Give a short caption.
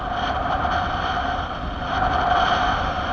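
Airflow rushing over the microphone of a paraglider in flight in gusty wind.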